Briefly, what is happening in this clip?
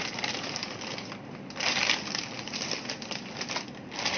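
Clear plastic packaging bag crinkling and rustling as hands pull it off a printer, in irregular spells with short pauses.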